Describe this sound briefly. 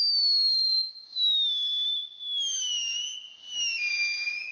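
Ground fountain firework going off.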